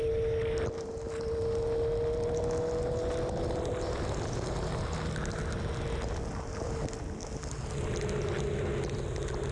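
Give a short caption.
Sport motorcycle's engine running while being ridden on a wet road, its note shifting down and up several times, over a steady rush of wind and road noise.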